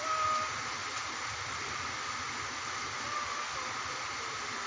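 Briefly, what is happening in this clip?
Newborn kittens mewing: a few short, thin squeaks.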